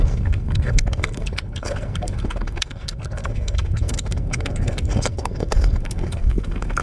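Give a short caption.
Close-miked eating sounds of a person chewing juicy fruit (mango, grapes, strawberry): wet chewing and mouth smacking made of many sharp, crisp clicks.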